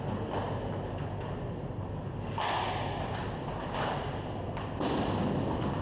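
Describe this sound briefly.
Ice hockey play: skate blades scraping across the ice, with sharp knocks of sticks and puck.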